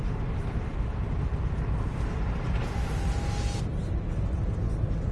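Steady low rumble of car road and engine noise heard inside the cabin, with a brief rise of hiss about two and a half seconds in.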